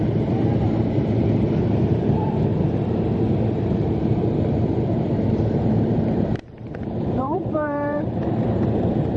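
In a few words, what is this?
ambient noise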